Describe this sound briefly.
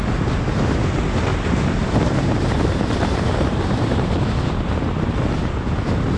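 Steady wind noise on the microphone over the road noise of a car driving at city speed.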